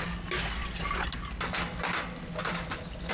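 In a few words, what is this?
metal cookware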